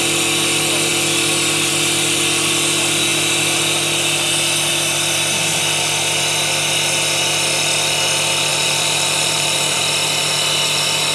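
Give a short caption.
STL1530-A auto-feeding CNC wood lathe running steadily, its spindle turning a wooden blank while the cutter shaves it: an even machine hum with a strong high hiss of cutting.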